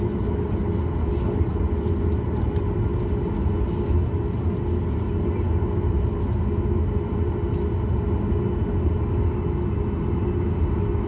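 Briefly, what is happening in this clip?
Cabin noise of a Boeing 737 MAX 8 taxiing, heard from a seat over the wing: the CFM LEAP-1B engines humming steadily at low taxi power under a constant low rumble from the wheels and airframe, with no spool-up.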